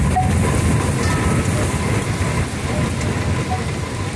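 Thunderstorm rain falling steadily, an even patter that slowly grows fainter.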